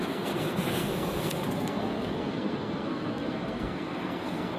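Steady wash of ocean surf and wind on an open beach, with a few faint clicks near the middle.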